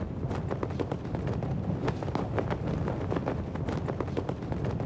Muhlenberg College Hillel, West Chew Street, Allentown, PA, USA - Flag
Flag waving in the wind
5 December, ~08:00